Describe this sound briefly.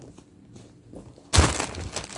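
Gift bag and its wrapping rustling and crinkling as a jacket is pulled out of it.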